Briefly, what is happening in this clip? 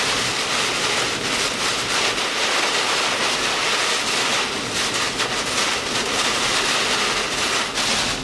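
Hurricane-force wind blowing hard and steadily, with repeated gusts buffeting the camcorder microphone.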